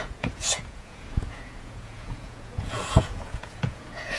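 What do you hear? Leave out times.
A child's sharp breaths and bare feet thudding on a rubber mat during quick kicks and punches: about half a dozen short hits and exhalations.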